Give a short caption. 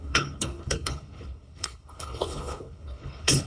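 Close-miked eating: chewing, with a metal spoon clinking and scraping against a ceramic bowl and a glass cup, and scattered sharp clicks from tableware throughout.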